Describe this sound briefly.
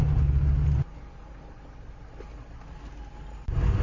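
Engine and gravel road noise of an old off-road vehicle heard inside its cabin, running steadily.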